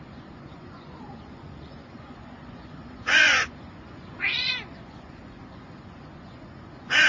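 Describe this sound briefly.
Hooded crow cawing.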